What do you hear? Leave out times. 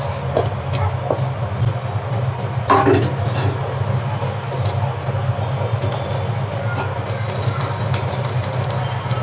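Wooden spatula scraping and knocking on a metal plate as a sticky peanut and jaggery mixture is tipped out and spread.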